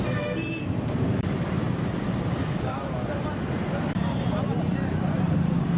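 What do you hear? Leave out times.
Busy road traffic with vehicle horns tooting.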